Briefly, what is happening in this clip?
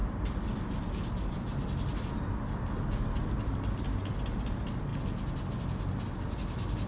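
A bristle paintbrush rubbing black acrylic paint onto canvas in stretches of strokes with short pauses, faint.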